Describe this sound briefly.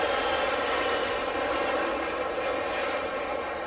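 Boeing 777 airliner's jet engines running with a steady whine as it lands and touches down, slowly easing off.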